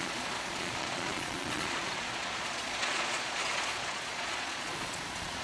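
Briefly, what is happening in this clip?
Steady rain hissing down throughout.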